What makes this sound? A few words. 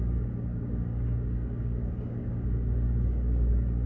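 room hum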